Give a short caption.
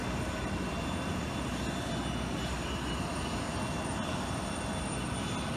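Jet aircraft turbine noise on an airport apron.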